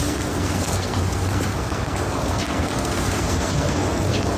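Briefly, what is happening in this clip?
Steady rain falling, with a faint low hum underneath and scattered light taps.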